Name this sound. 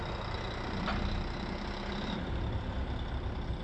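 haul truck engine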